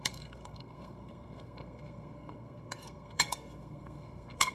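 A metal spoon clinking against a plate of food as it scoops. There are a few separate clinks: one just after the start, two around three seconds in, and one near the end.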